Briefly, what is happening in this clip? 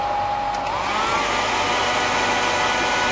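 Hair dryer running: its motor spins up to a steady whine of blowing air.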